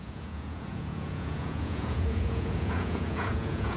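Low rumble of a passing road vehicle, growing louder over the first two seconds or so and then holding steady.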